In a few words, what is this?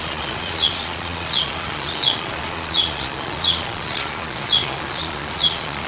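bird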